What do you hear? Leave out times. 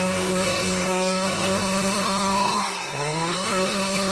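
Stihl MS 381 two-stroke chainsaw running at high revs, sawing boards from an angico preto (black angico) hardwood log.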